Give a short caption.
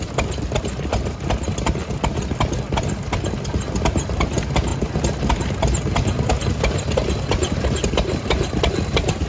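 Old stationary farm engine (nōhatsu) running at a slow, even firing beat, each stroke heard as a separate knock.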